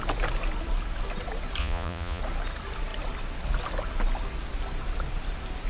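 Water splashing and trickling around a small boat, with scattered light knocks and clicks over a steady low rumble.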